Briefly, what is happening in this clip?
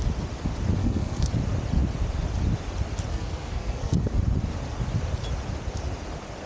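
Wind buffeting the microphone of a body-worn action camera in uneven low gusts, over a steady rushing hiss from a mountain stream and waterfall below.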